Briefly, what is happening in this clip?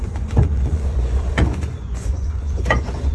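Keys jangling on the ignition key ring.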